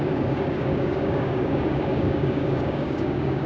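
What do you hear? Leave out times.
Steady road and wind noise inside the cabin of a Tesla Model X driving on the motorway.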